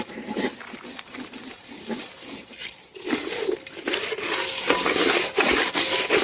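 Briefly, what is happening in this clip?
Hands scrubbing a large raw fish with coarse salt.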